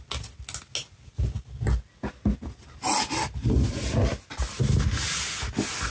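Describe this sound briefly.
Paper and card being handled: a paper-covered album board has its flaps folded and pressed down onto double-sided tape.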